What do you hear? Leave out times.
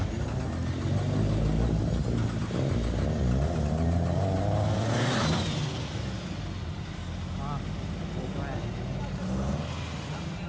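Modified drift cars' engines running in the yard and revved hard several times.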